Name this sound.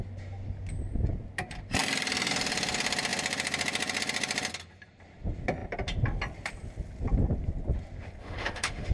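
air wrench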